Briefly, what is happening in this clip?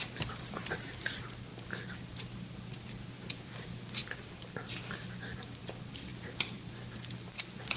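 A Chihuahua and a cat play-wrestling: scattered soft scuffles, clicks and mouthing sounds throughout, over a faint steady low hum.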